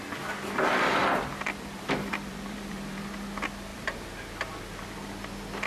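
Handling noise from a handheld camera: scattered light clicks and taps, with a brief loud rustle about half a second in, over a low steady hum.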